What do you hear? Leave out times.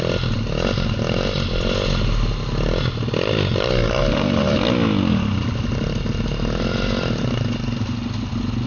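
Small pit bike engines running and being revved, the pitch rising and falling several times as the bikes pull away and accelerate.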